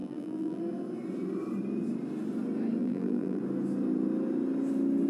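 Tram's electric traction drive heard from inside the car, a dense whine that climbs slowly in pitch and grows louder as the tram accelerates.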